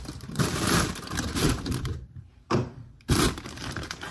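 Plastic salad bag of spinach crinkling as it is handled and opened, with three sharp crackles of the plastic from about one and a half seconds in.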